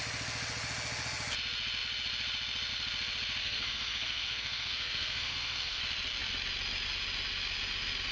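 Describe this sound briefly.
Honda GX390 single-cylinder four-stroke engine with a belt-driven 3D-printed regenerative supercharger, pull-started: a couple of short tugs on the recoil starter.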